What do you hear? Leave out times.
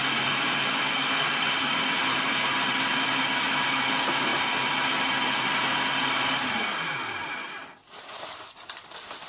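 Food processor motor grinding Oreo cookies and butter into crumbs.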